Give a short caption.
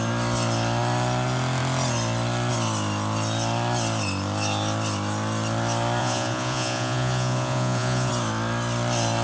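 Brush cutter's small engine running at high revs while cutting tall grass, its pitch wavering with the throttle, over the hiss of the cutting head through the grass.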